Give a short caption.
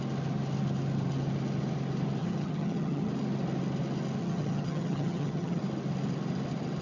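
Light helicopter's engine and rotor heard from inside the cockpit during the final approach and descent to landing: a loud, steady drone with a strong low hum.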